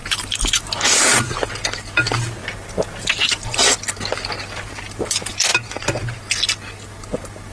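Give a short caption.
Close-up eating sounds: noodles slurped from a bowl of spicy broth, with chewing and smacking in between, in irregular bursts, some of them long slurps.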